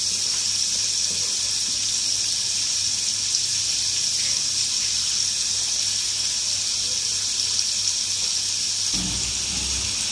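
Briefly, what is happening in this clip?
Butter sizzling in a frying pan: a steady hiss with a few small pops.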